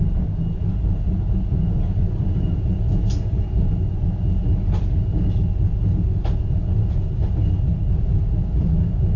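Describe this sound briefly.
Wuppertal Schwebebahn suspended monorail car running along its overhead rail, heard from on board: a steady low rumble with a faint high whine and a few light clicks.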